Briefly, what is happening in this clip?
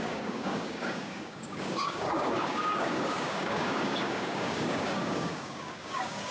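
A large mobile crane toppling over.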